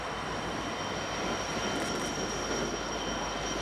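Diesel-hauled freight train approaching, locomotive engines running and wheels rolling on the rails. A steady high-pitched squeal runs throughout.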